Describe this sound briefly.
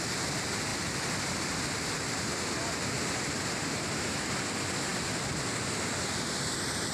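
Water gushing out of a lift-irrigation pipeline's circular delivery outlet and pouring over its rim into a concrete chamber, a loud steady rushing.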